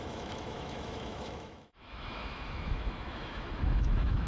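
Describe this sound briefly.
A StarFlyer Airbus A320 jet airliner on landing approach passing low overhead.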